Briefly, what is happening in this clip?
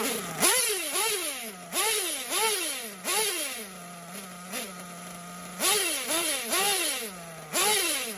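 Freshly rebuilt two-stroke nitro methanol engine of an Xray XB8 1/8-scale RC buggy running just after its first start, blipped over a dozen times in quick revs that rise and drop back to a steady idle.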